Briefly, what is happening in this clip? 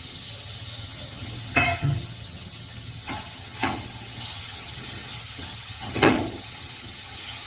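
Diced vegetables and chopped tomatoes sizzling steadily in hot mustard oil in a non-stick pan while they are stirred. About six sharp knocks of utensils against the pan.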